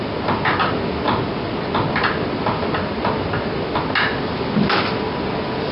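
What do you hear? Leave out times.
Irregular clicks of the front-panel push buttons on a 14-inch Samsung CRT TV being pressed to step through channels, five of them sharper than the rest, over a faint steady hiss.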